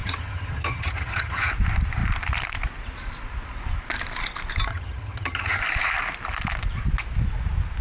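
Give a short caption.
Metal spatula scraping around a non-stick frying pan while cooked snail shells click and clink against the pan and each other as they are scooped out onto a plate, in irregular bursts with many sharp clicks.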